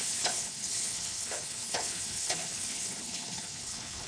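Steaks sizzling steadily on a gas grill's grates over high heat, with about half a dozen sharp clicks and pops scattered through the sizzle.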